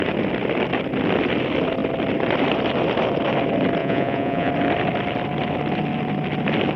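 Toyota GT86 on the move, heard from an action camera mounted outside the car: steady wind and road noise, with a faint engine note that rises slowly in pitch over the last few seconds.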